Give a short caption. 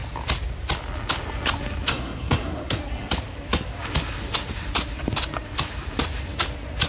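A wooden stick used as a pestle pounding into a hand-held coconut-shell bowl.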